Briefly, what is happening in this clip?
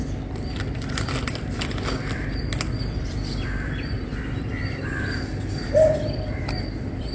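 A house crow calling a few times.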